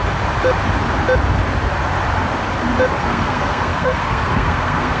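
Drive-through ATM keypad beeping as a cash amount is keyed in: four short beeps, spaced unevenly. Under them runs the steady low rumble of an idling car.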